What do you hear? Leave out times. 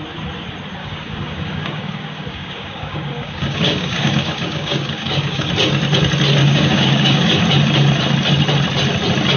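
Electric sewing machine stitching at speed.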